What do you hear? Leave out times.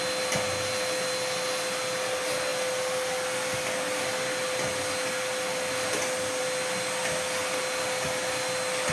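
Vacuum cleaner running steadily with a constant whine, its hose worked along a window and grille.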